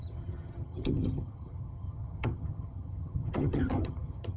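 Sharp clicks and clunks from a 12 V car battery's terminal clamp and leads being handled and fitted: a few separate knocks, then a quick cluster of them about three and a half seconds in.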